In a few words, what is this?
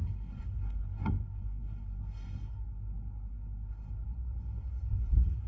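engine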